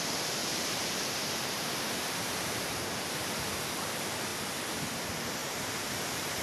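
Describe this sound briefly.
Waterfall pouring steadily into its pool: a loud, even rush of falling water.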